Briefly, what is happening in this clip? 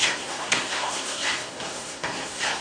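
Chalk writing on a blackboard: a run of faint, short scrapes and taps as letters are written stroke by stroke.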